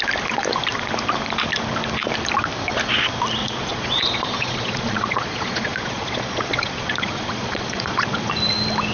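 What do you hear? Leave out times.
Water trickling and splashing at the surface.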